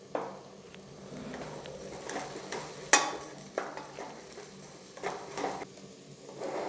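Wooden spatula stirring spices into frying shallots, garlic and cashews in a metal pressure-cooker pot, scraping and knocking against the pot several times, loudest about two and a half seconds in, over a faint sizzle of the food frying in oil.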